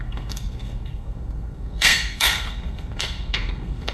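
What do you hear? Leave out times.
Click-type torque wrench snapping as it reaches 50 ft-lb on the connecting-rod cap bolts of a Ford 302 V8.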